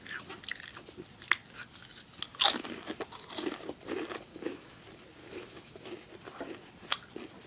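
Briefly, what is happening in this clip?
A person biting and chewing a crisp apple right at the microphone.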